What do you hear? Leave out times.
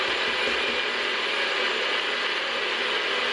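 NutriBullet blender running at full speed, churning ice and chunks of mango and strawberry into a margarita.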